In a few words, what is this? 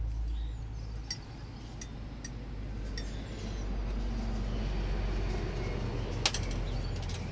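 pigeon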